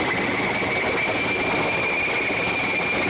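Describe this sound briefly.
Erickson S-64 Air-Crane heavy-lift helicopter hovering low: a loud, steady high turbine whine that wavers slightly in pitch, over the rush of the rotor.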